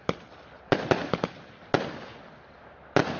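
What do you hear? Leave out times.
A 49-shot firework cake firing shot after shot.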